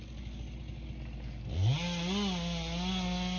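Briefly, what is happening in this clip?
Stihl two-stroke chainsaw running at high revs, its pitch wavering up and down as it cuts through timber.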